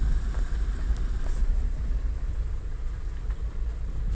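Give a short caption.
Nissan Patrol GU's ZD30 3.0-litre four-cylinder turbodiesel and drivetrain running as the vehicle drives slowly on a dirt track, heard from inside the cabin as a steady low rumble.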